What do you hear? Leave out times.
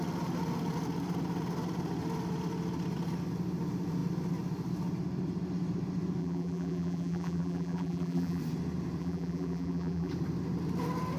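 The engine of a horizontal directional drilling rig runs loudly and steadily while it drives the drill rod into the ground.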